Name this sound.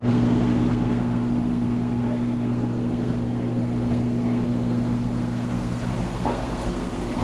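machine hum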